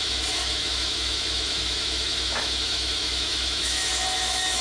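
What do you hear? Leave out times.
Table saw running and cutting through boards, a steady motor hum under the loud hiss of the blade in the wood.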